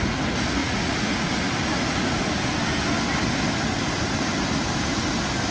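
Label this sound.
waterfall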